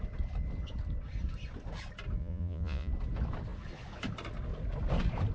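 Wind buffeting the microphone on an open boat at sea: a loud, uneven low rumble, with scattered light knocks and clicks through it.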